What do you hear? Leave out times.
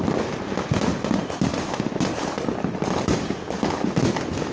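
Many fireworks and firecrackers going off at once: a continuous stream of overlapping bangs and crackles with no pause.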